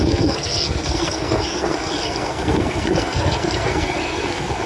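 Wind buffeting the microphone in uneven gusts, with faint distant voices from people on the riverbank.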